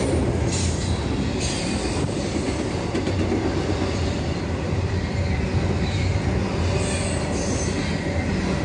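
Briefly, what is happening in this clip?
Norfolk Southern intermodal freight train's double-stack container cars rolling past: a loud, steady rumble of steel wheels on rail, with brief high-pitched wheel squeals several times.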